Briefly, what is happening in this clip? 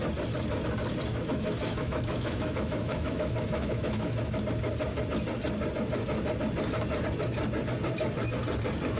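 Corris Railway steam locomotive No.7 heard from inside its cab while running along the line: a loud, steady mix of machinery and running noise.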